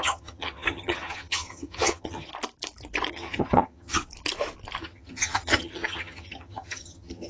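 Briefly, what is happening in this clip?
Close-miked, wet, clicky chewing and mouth sounds of a person eating.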